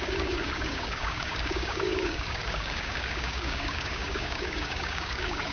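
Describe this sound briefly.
Feral pigeons cooing over and over, against a steady rush of running water.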